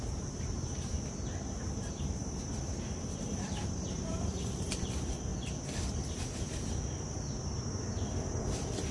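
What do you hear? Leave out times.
Pepper elder leaves and stems rustling and snapping softly as they are handled, in scattered small clicks, over a steady high-pitched tone.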